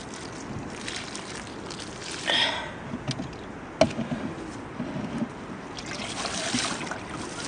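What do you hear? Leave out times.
Water poured from a small plastic cup onto soil and seedlings, trickling and splattering, with a few short, louder splashes as the cup is dipped and emptied again from a plastic bucket.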